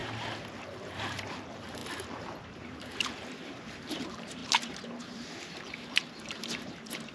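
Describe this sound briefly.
Water lapping and trickling against a fishing kayak's hull, with scattered small ticks and splashes.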